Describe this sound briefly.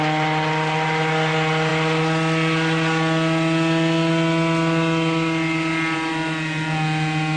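Handheld immersion blender running in a bowl of chocolate ganache with a steady motor hum.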